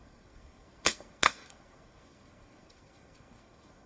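A Simpleshot Scout LT slingshot with tapered flat bands is shot: a sharp snap as the bands are released about a second in, then, under half a second later, a second crack with a brief ring as the 8 mm steel ball hits the target.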